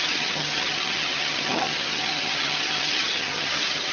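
Pan sauce sizzling steadily in a hot frying pan just after deglazing, with a melting pat of butter in it. There is a light knock about two seconds in.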